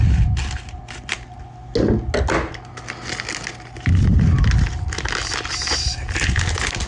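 Plastic wrapping crinkling and tearing as it is slit with a knife and pulled off a balisong by hand, with many small crackles and a couple of duller bumps from handling.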